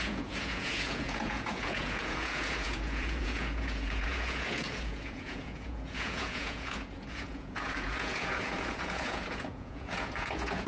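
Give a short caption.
Newspaper crinkling and rustling as bundles of green onions are rolled up in double sheets of newspaper, with an uneven stream of crackles and a few sharper knocks of handling.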